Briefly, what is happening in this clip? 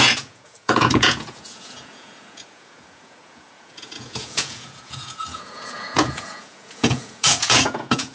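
Metal hand tools and a diecast model car body clinking and knocking together as they are handled. A single click comes first.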